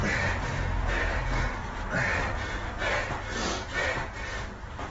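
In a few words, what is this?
breathing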